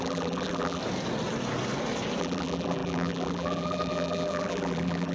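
A pack of NASCAR Sprint Cup stock cars with V8 engines passing at full throttle, a loud continuous engine noise. About three and a half seconds in, a held high-pitched tone rises over it for about a second.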